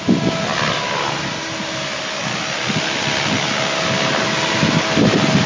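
Electric SAB Goblin 500 radio-controlled helicopter running, its motor and rotor giving a steady whine. Wind buffets the microphone, more strongly near the end.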